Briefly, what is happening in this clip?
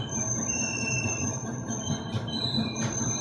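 Passenger train coach running slowly into a station.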